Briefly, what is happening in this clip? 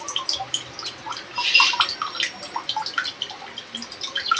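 Sticky glutinous rice in thick syrup being stirred and folded with a metal spoon in a metal pan. It makes irregular wet, sticky squelches and small clicks of the spoon against the pan.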